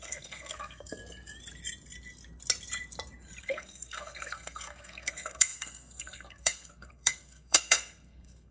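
A spoon stirring and scraping in a dish of wheat starch and water, then several sharp clinks of the spoon against the dish, the loudest between about five and seven and a half seconds in.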